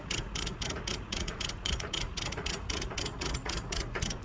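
Ratchet chain load binder being cranked by hand, its pawl clicking quickly and evenly as the handle is worked on the chain.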